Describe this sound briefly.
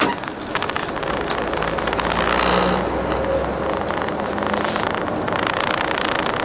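Inside a moving limousine bus: steady engine and road noise with many small rattles and clicks.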